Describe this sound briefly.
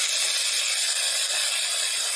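Diced raw potatoes sizzling in hot oil in an iron kadai, a loud steady hiss as the wet potatoes hit the oil, slowly dying down.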